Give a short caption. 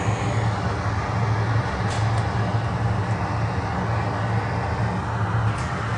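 Bench fume extractor fan running with a steady hum, with a few light clicks as a laptop logic board and a small USB power meter are handled on the work mat.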